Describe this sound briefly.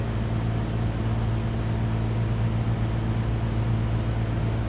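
A small cast aluminium part swished in a galvanized bucket of milky water.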